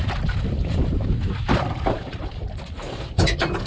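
Steady low rumble with scattered knocks, and one sharp, louder knock about three and a half seconds in that rings briefly.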